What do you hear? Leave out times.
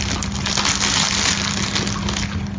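A dog chewing a piece of raw carrot: an irregular run of crunches and crackles.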